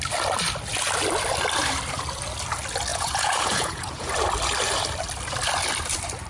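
A cast net being swished and lifted in shallow muddy water, water splashing and trickling from the mesh in several irregular sloshes, the loudest about three and a half seconds in.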